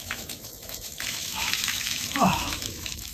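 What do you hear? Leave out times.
Water running from a garden hose and splattering onto a concrete roof as a man rinses his arms and head under it. People's voices come and go over it.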